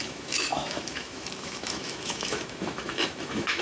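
Crisp crunching and crackling of food being bitten and chewed, a quick run of short crackles throughout.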